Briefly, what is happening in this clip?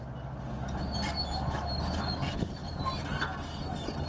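Komatsu D65P crawler bulldozer working under load as it pushes dirt: a steady diesel engine drone with its steel tracks clanking throughout.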